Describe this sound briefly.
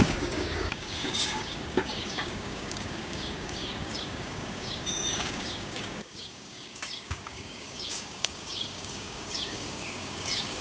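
A wood fire crackling under a large pan of boiling mulberry syrup.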